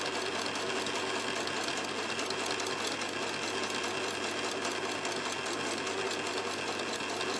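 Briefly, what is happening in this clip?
An old Singer household sewing machine running steadily at a fast, even stitching rhythm as it sews a seam in curtain fabric.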